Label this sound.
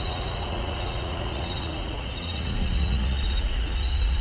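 insect chorus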